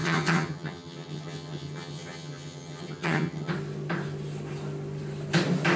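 Chalk writing on a blackboard: short taps and scratches as letters go onto the board, three quick ones just after the start, one about halfway, and a cluster near the end, over a steady low room hum.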